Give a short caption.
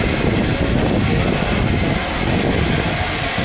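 LNER A4 Pacific steam locomotive 60009 running slowly into the station: a loud, steady rumble with uneven low thuds, mixed with wind buffeting the microphone.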